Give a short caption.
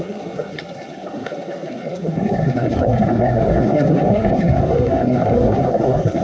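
Underwater sound from a diving camera.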